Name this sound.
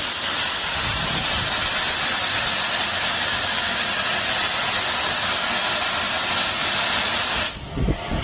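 locomotive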